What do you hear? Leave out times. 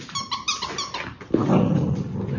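Two Cavalier King Charles spaniels scuffling and growling at each other.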